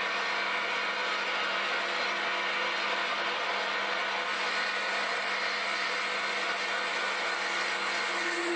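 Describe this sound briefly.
Weiss WMP280V-F metal lathe running at about 487 rpm, its motor and drive giving a steady whine.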